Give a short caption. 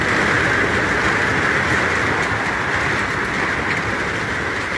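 Rain on a corrugated metal (tin) roof, heard from the room beneath.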